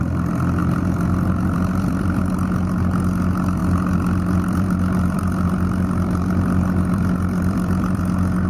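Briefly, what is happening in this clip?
P-51 Mustangs' Packard Merlin V-12 engines idling and taxiing with a steady, rhythmic throb.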